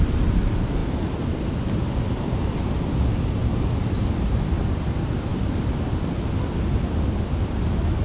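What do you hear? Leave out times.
Wind buffeting the microphone in a steady low rumble, over the rush of a flowing river.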